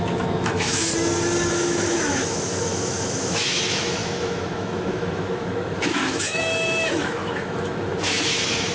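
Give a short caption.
Steady hum of a Metro-North M7 electric railcar, heard from inside its restroom.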